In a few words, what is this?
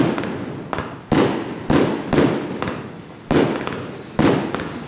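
fireworks cake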